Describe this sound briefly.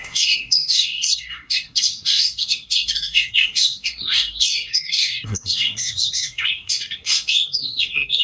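Oriental magpie-robin singing in full voice.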